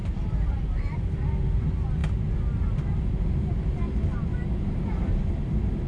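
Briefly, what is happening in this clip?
Steady low rumble in the cabin of an Airbus A320-214 taxiing after landing: its CFM56-5B engines at idle and the wheels rolling over the taxiway.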